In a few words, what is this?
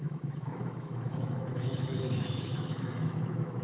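engine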